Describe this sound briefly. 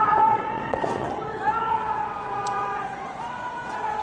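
Curlers shouting long, drawn-out sweeping calls on the ice, about five held high-pitched shouts as the stone travels down the sheet.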